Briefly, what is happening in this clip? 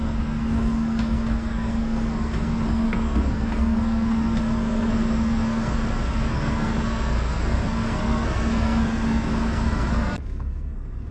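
A steady machinery drone with a low hum runs inside a car ferry's passenger deck.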